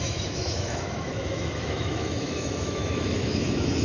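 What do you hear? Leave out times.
Double-stack intermodal well cars rolling past on a curve, a steady rumble of wheels on rail, with some faint high wheel squeal at times.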